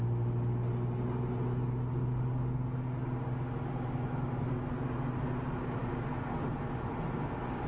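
2006 Hyundai Tiburon GT's V6 through a loud aftermarket cat-back exhaust, heard from inside the cabin while cruising in fourth gear. The exhaust makes a steady low drone.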